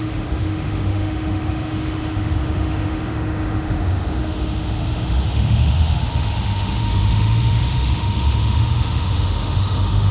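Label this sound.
traffic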